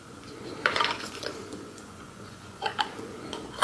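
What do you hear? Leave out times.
Small clicks, scrapes and rattles of hands working a Bauer C 1 Super 8 camera's pistol grip as its battery compartment cap is turned and pulled off.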